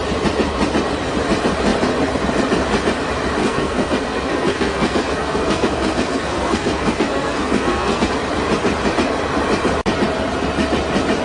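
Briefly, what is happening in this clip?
A passenger train's coaches passing at speed, wheels clattering steadily over the rail joints in a rapid, even clickety-clack along with the rumble of the running gear.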